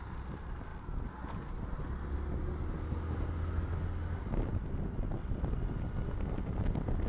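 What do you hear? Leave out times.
Wind rushing over the microphone of a moving Hero scooter, over the low steady hum of its engine while riding in traffic.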